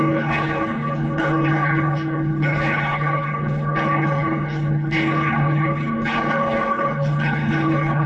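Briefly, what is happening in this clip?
Two church bells, a large one cast in 1515 and a small one cast in 1650, tuned to C-sharp and G, ringing together.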